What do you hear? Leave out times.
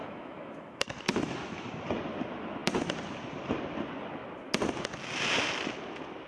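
A 36-shot, 1.5-inch consumer firework cake firing its shells in sequence.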